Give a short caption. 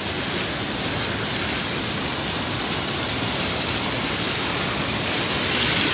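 Shallow river water rushing steadily over its bed, an even hiss.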